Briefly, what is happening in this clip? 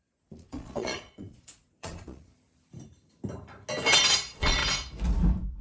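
Pine boards knocked and set down on a stack, a string of separate wooden thunks.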